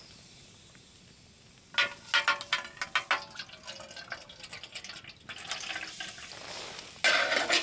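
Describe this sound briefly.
Water poured from a bottle into a metal kettle on a small wood-burning tent stove, with metal clinks and clatter of the kettle and bottle a few times.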